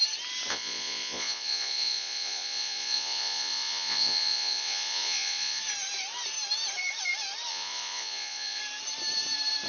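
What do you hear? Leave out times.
A burst of clicking and scraping on rusty metal.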